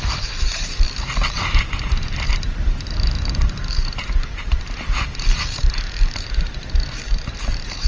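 Spinning reel being cranked, its gears whirring and clicking as a hooked fish is reeled in on a bent rod, over a low rumble.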